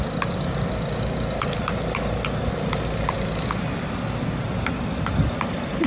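Scattered light metallic clinks, irregular and a few a second, over a steady low outdoor rumble, with one sharp click at the very start.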